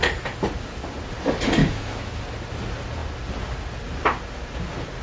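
Low steady hum with a few scattered soft knocks and clicks: a duller knock one and a half seconds in and a sharper click a little after four seconds.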